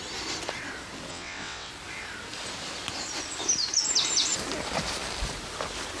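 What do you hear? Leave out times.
Birds singing in the open countryside, faint short chirps throughout.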